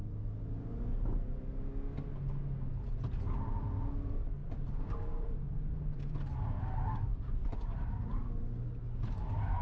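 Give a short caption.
Volkswagen Golf street car driven hard through a slalom course. The engine revs up and falls back again and again as it accelerates and brakes between obstacles, and the tyres squeal briefly several times in the turns.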